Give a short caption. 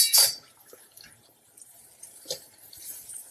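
A silicone spatula stirring a dry onion masala and stuffed eggplants in a metal kadai.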